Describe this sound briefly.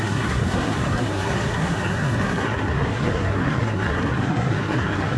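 Honda CRF1100L Africa Twin's 1084 cc parallel-twin engine running while the bike is ridden, heard close up at the engine, blended with steady road and wind rush. Loud and even, with no clear revving.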